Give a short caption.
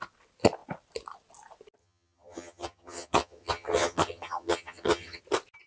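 Close-miked chewing of mouthfuls of rice and side dishes, beginning with rice wrapped in a seasoned perilla leaf: wet smacking mouth sounds with many small crunches. It comes in four bouts, with short silent pauses between mouthfuls.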